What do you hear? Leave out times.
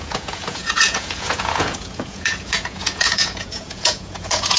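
Intermittent clicks, clinks and short runs of quick metal-on-metal clicking as the mounting bracket and bolts are fitted by hand onto a replacement HVAC blower motor.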